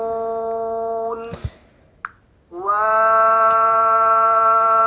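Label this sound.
voice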